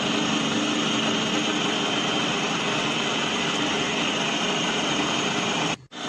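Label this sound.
food processor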